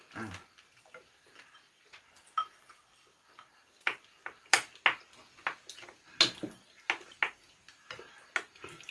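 Spoons clinking and scraping against ceramic soup bowls while two people eat dumpling soup with rice, with broth being slurped. The sound is an irregular run of sharp taps, thicker and louder in the second half.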